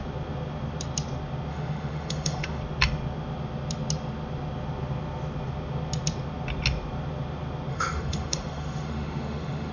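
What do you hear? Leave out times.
Scattered, irregular clicks of a computer mouse and keyboard keys while editing in 3D software, over a steady low hum.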